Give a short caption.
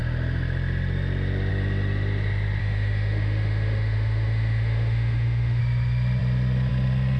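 Motorcycle engine running while riding, its note rising and falling with the throttle and speed.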